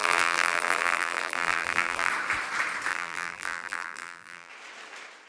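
Audience applauding, many hands clapping together. The applause thins out from about three and a half seconds in and cuts off suddenly near the end.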